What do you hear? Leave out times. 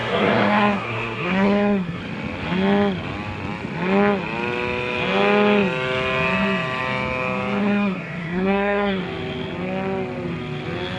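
ZDZ 180 two-stroke gasoline engine with canister mufflers on a giant-scale RC aerobatic plane, running in flight.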